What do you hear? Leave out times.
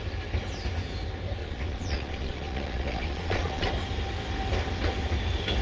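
A train rolling past on the track, its wheels clacking over the rail joints.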